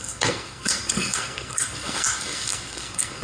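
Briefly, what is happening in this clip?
Close-miked chewing of jerk chicken.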